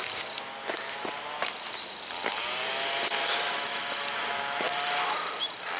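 Footsteps on the grassy mound: a few soft, irregular steps and brushes, with a faint steady hum in the background from about halfway in.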